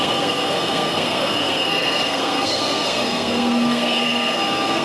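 Vertical lathe turning a slurry pump part with a CBN insert: a steady rushing machine noise with thin high tones running through it. A short low hum sounds for about a second near the middle.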